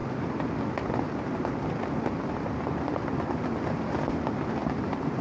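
Heavy rain drumming steadily on a tent's fabric, heard from inside the tent, with scattered sharper taps of single drops, one louder than the rest about three-quarters through.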